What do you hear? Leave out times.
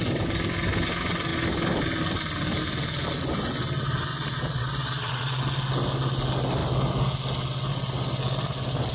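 Mud bog trucks' engines run hard at high throttle as a lifted Chevrolet K5 Blazer churns through the mud pit, with a steady engine note.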